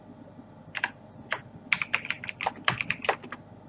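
Typing on a computer keyboard: a couple of separate keystrokes about a second in, then a quick run of keystrokes.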